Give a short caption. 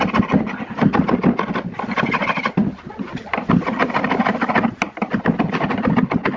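A flat wood chisel scraping dried residue off the MDF baffle of a speaker box, in repeated gritty strokes with short pauses between them.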